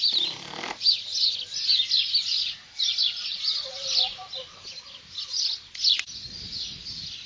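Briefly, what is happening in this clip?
Small birds chirping and singing continuously, many short overlapping chirps making a dense, high chorus.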